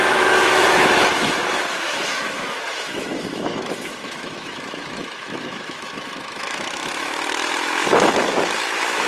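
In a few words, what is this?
wheel loader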